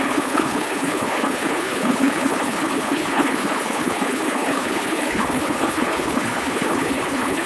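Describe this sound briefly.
River water flowing steadily, a constant rushing of the current.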